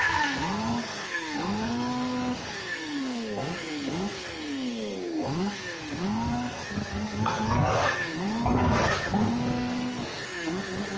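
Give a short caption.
Ogawa Pro two-stroke chainsaw engine being test-run, revved up and let fall back again and again.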